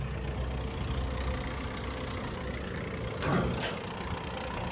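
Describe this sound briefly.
Diesel engine of a Hitachi ZX160LC-6 excavator idling steadily.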